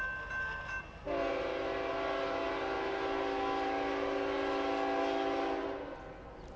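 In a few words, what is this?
train horn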